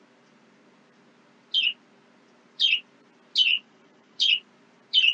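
A bird calling the same short, high, falling chirp over and over, about one every 0.8 seconds, starting about two seconds in. A faint low hum lies under it.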